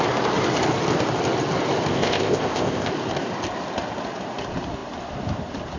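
Gauge 3 model coaches and brake vans rolling along garden-railway track, a steady rumble of wheels on rail with many sharp clicks over the rail joints, growing quieter over the last couple of seconds as the train draws away.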